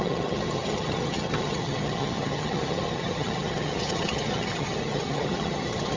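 Plastic seasoning sachet handled with a few crinkles and clicks, then torn open near the end with a quick, even ripping.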